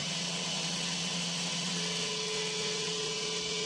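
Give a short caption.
Power cutting tool with a cheap abrasive cutting wheel, cutting through a Corvette's plastic firewall panel.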